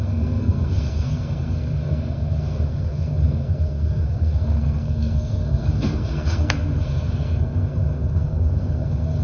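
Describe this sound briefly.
Steady low rumble and hum inside an aerial cable car cabin as it rides along its cable, with a few faint clicks.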